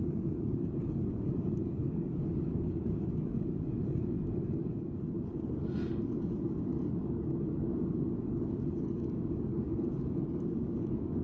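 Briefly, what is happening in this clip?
Steady low rumble of airport apron noise: jet aircraft and ground vehicles.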